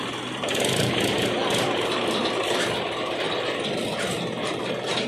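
Sonalika farm tractor's diesel engine running, getting louder about half a second in, with a rattling mechanical clatter over it.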